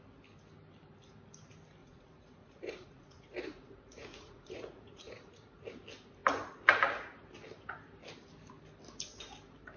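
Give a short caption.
People chewing food at a meal, with scattered light clicks and taps of chopsticks against ceramic rice bowls and plates.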